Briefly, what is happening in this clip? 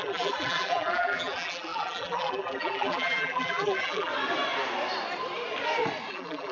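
A basketball being dribbled and bouncing on a hardwood gym floor during game play, with many voices echoing in the large gymnasium.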